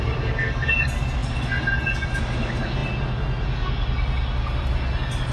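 Steady low rumble, with faint scattered higher sounds above it.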